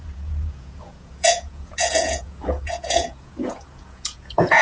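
A man drinking from a glass, then making several short, separate throat and mouth sounds: swallows, sharp breaths out and a burp. The loudest come about one and a half seconds in and near the end.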